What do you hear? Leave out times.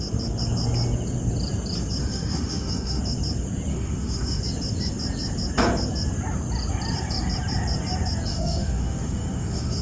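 An insect calling at night, cricket-like.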